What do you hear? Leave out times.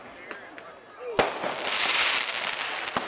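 Aerial fireworks going off overhead.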